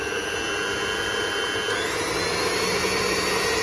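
Electric stand mixer running, its motor whining steadily as the beaters whisk egg and caster sugar. The whine steps up slightly in pitch about halfway through.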